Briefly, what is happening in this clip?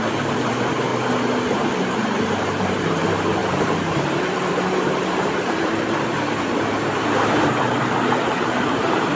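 Stream water rushing and splashing over rocks in a waterfall's small cascades, a steady, unbroken rush.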